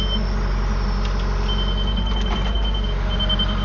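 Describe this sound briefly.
Cat 304 mini excavator's diesel engine running steadily, heard from inside the cab while it digs, with the Trimble grade control system's guidance tone beeping.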